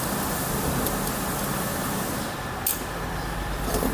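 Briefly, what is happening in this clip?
A few sharp metallic knocks and clinks from hand work on a motorcycle cylinder head.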